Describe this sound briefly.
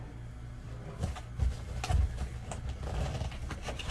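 Cardboard trading-card boxes being opened and handled on a table: irregular taps, knocks and scrapes of cardboard.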